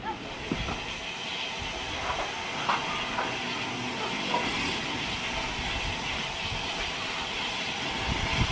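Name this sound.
steam locomotive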